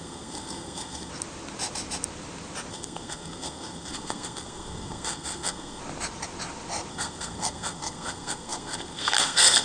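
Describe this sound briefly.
Pencil writing on journal paper: a run of short, quick scratching strokes.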